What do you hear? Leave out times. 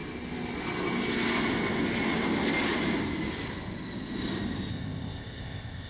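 Boeing 747-400 freighter's four jet engines at takeoff power during the takeoff roll.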